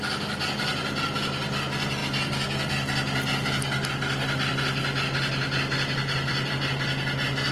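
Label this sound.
model train whistle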